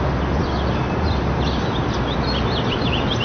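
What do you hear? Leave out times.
Outdoor city ambience: many small birds chirping in quick, short notes over a steady low rumble of traffic.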